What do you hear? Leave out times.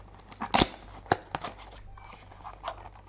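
A small cardboard box being handled and opened by hand: rustling and scraping of card with scattered clicks and taps.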